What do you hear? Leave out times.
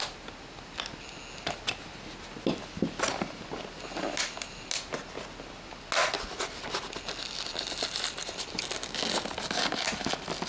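A small cardboard toy box handled with scattered sharp clicks and taps.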